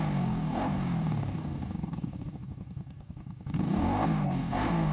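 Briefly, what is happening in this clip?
Honda VTZ250's 250 cc V-twin engine idling steadily.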